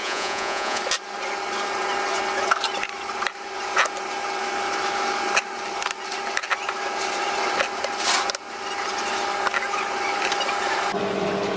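A steady mechanical hum with a low, even tone, under a few sharp light clicks of metal tweezers and a small metal magnifier being handled and set down on a tabletop.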